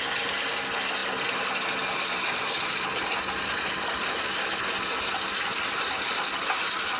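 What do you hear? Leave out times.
Tractor engine running steadily while driving a tractor-mounted Seppi M stone crusher across stony ground, with a continuous grinding mechanical noise.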